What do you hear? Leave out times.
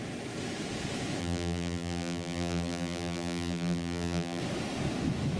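Ocean surf breaking and washing up the beach in a steady wash, with wind buffeting the microphone.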